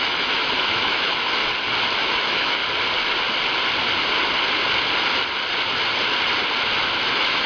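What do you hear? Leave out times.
Fast-flowing creek rushing over rocks: a steady, loud wash of white water.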